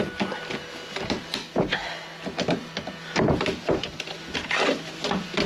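Screwdriver scraping and levering at the plastic tamper ring on the rim of a metal paint tin: a faint scatter of short clicks, scrapes and creaks, busier in the second half as the ring is worked loose.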